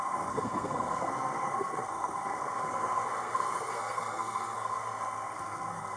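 Underwater sound picked up by the camera: a steady hum with a dense crackle of bubbling underneath.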